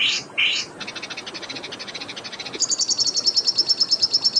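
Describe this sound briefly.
Recorded songbirds singing rapid, rolling high trills and short chattering phrases over a steady hiss of flowing water.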